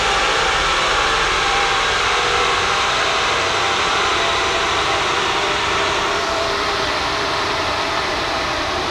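Chassis dyno roll-out: the rolling road's large cooling fan rushing and the rollers and tyres spinning down as the car coasts in gear off the throttle, the whole slowly getting quieter with a faint hum that falls gently in pitch.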